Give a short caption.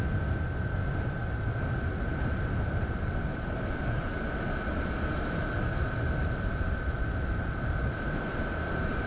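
Motorcycle travelling at steady speed on the open road: the engine runs evenly under heavy wind rush on the microphone, with a thin, steady high whine on top.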